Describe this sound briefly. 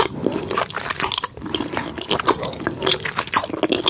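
Close-miked chewing of soft gummy candies.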